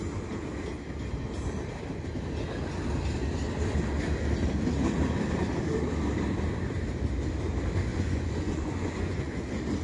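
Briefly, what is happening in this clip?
Cars of a CN mixed freight train rolling past at close range: a steady rumble of steel wheels running on the rails.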